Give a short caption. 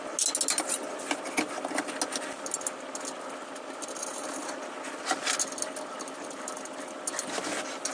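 Metal table-frame tubes and small screws clinking and rattling as the frame is handled and fitted together: scattered light clicks and knocks.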